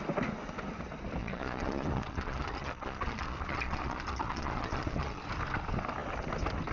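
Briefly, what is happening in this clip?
Mountain bike ridden fast downhill on a rough dirt trail, heard from the camera on the bike or rider: continuous tyre roar and rattle with frequent knocks as the bike hits rocks and bumps.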